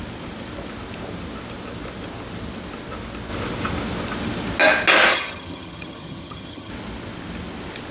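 Two sharp metallic clinks about a quarter of a second apart, a little under five seconds in, the second ringing briefly: a small metal tool or part clattering down. Around them are faint ticks of hands handling the faceplate of a Singer 15-91 sewing machine.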